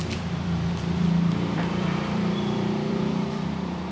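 A steady low engine drone, like a motor running nearby, with a few light clicks near the start.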